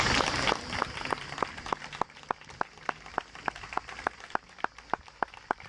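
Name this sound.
ticking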